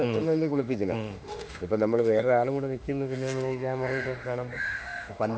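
A man talking in Malayalam, with short pauses between phrases.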